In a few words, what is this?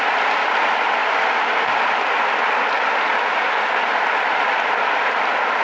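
applause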